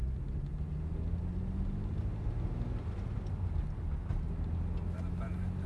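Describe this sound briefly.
Turbocharged BMW M50 straight-six heard from inside the car's bare cabin, pulling in gear under part throttle held near zero boost. The revs rise briefly, drop back.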